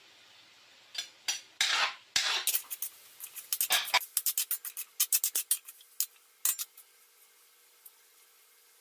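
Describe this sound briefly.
A metal spatula scraping and clanking against an aluminium wok while stir-frying sliced vegetables.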